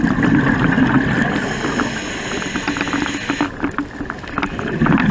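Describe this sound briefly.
Underwater scuba breathing heard through a camera housing.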